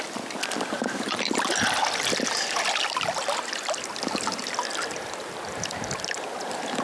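Water splashing and trickling off a waterlogged, moss-covered stick as it is pulled up out of a shallow river and held up dripping, over the steady rush of the current. The sharpest splashes come about a second in.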